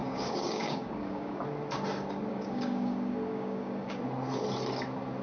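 Someone eating cold ramen: a few short slurps and mouth noises of noodles and soup, about a second in, near two seconds, and again near the end, over a soft background of long held tones.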